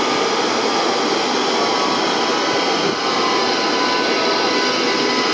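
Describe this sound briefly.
DB class 101 electric locomotive's cooling blowers running, a loud steady rush of fan noise.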